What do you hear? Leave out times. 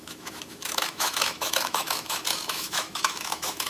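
Scissors snipping through a folded sheet of paper: a quiet run of short, irregular snips.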